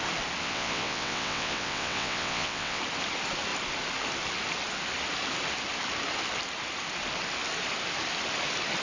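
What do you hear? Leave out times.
Mountain creek rushing over slickrock, the water sliding and splashing down a rock chute in a steady hiss.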